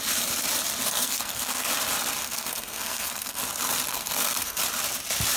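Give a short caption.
Tissue paper crinkling and rustling as hands unfold the wrapping inside a gift box.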